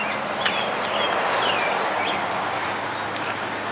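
Steady outdoor background noise with a faint low hum and a few faint high bird chirps.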